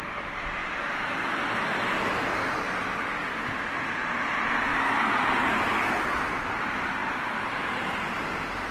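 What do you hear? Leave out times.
Cars passing on a road.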